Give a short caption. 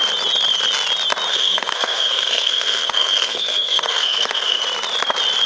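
Saturn missile battery (Winda Star-Spangled Saturn, 440 shots) firing shot after shot without pause: an unbroken, wavering whistle from overlapping whistling tails over a dense crackle.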